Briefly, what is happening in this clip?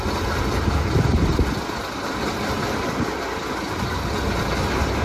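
1955 John Fowler diesel shunting locomotive's engine running at idle with a steady low rumble.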